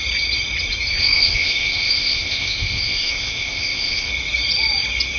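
Steady high-pitched insect chorus, several shrill trills at once, with a short chirp repeating about twice a second over a low steady rumble.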